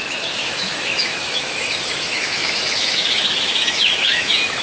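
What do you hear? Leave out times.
Songbirds singing at the waterside.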